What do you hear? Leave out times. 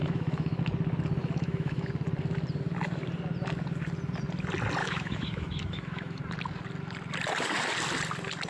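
A steady engine drone that slowly grows fainter.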